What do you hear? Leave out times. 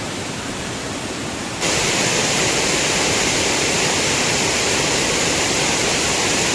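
A swollen stream rushing over rocks in a steady roar of water.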